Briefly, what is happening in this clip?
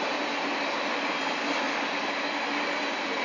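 Freight cars of a long passing train rolling by, with the steady rumble and clickety-clack of steel wheels over the rail.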